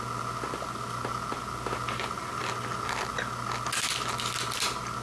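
Plastic candy wrappers crinkling and rustling as a hand handles a pile of wrapped fun-size candy bars, with scattered light crackles and a denser burst of louder crinkling about four seconds in. A faint steady hum runs underneath.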